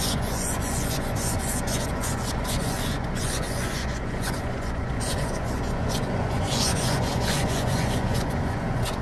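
Hand ice scraper scraping frost and ice off a frozen car window in repeated rasping strokes, about one or two a second.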